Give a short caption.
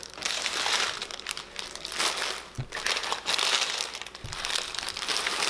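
Plastic bags of LEGO pieces crinkling and rustling as they are pulled one after another out of a cardboard box and piled up, a continuous irregular crackling.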